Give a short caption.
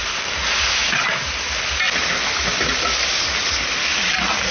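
A metal spatula scrapes and stirs vegetables in a large sizzling wok, with many short scrapes against the pan.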